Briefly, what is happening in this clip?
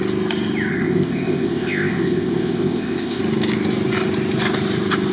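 Steady low engine hum from a running motor, with a few brief high chirps sliding in pitch scattered over it.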